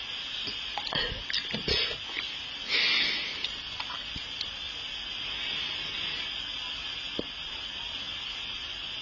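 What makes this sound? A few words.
mouth sounds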